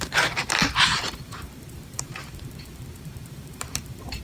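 Paper pages of a coloring book being flipped by hand: a quick run of rustling page turns, loudest about half a second in, then a few faint paper ticks.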